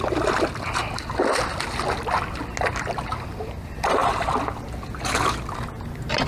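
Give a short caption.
A hooked bass splashing and thrashing at the water's surface in several bursts.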